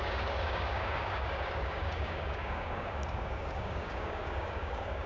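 Airbus A320 airliner's jet engines running as it taxis past: a steady rushing jet noise over a low rumble that slowly fades.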